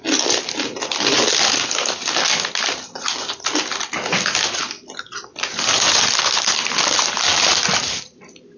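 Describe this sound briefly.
Doritos tortilla chips crunching as they are chewed, mixed with the crinkling of the foil chip bag as hands reach in for more.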